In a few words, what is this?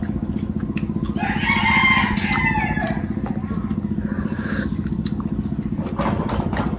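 rooster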